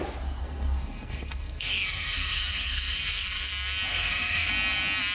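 Electric hair clippers switch on about one and a half seconds in and run with a steady buzz, after a few faint knocks.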